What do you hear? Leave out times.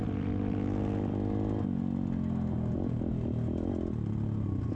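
Single-cylinder four-stroke pit bike engine under way, heard up close from the rider's seat, revving up and easing off again and again as it is ridden hard along a rough path.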